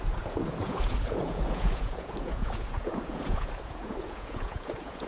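River water rushing over a shallow stony run, with wind buffeting the microphone in irregular low gusts.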